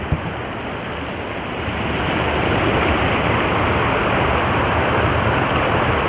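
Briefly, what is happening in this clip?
Creek water running over rocks.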